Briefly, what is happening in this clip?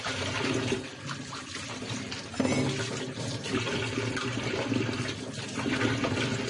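Tap water running into a stainless steel sink and splashing over the dishes as they are rinsed and scrubbed under the stream.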